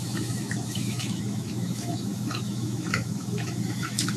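A person chewing a mouthful of hot dog and hamburger sandwich, with soft wet mouth clicks and smacks at irregular moments over a steady low hum.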